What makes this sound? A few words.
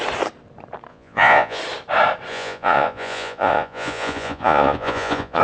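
breathing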